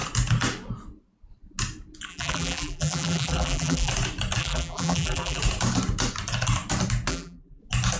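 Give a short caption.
Fast typing on a computer keyboard: quick runs of key clicks.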